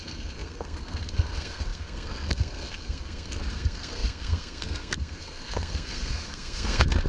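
Seawater sloshing and splashing around a surfboard's nose as the board is paddled, heard close on a nose-mounted camera, with a low rumble and a few sharp spatters. The splashing grows louder near the end as water washes over the camera.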